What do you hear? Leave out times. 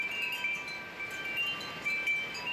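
Wind chimes ringing on and off, several notes overlapping, over the steady hiss of rain falling during a thunderstorm.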